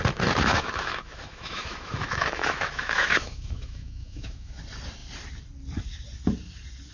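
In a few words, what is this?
paper towel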